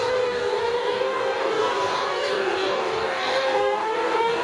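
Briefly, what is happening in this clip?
Several mini sprint race cars racing round the track, their engines rising and falling in pitch in overlapping waves as they speed up and slow down on each lap.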